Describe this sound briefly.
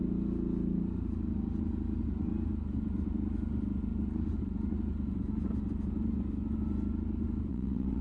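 CFMoto CForce 1000 ATV's V-twin engine running steadily while riding down rough ground, its pitch wavering with the throttle.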